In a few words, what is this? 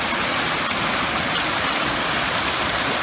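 river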